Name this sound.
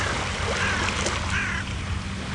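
waves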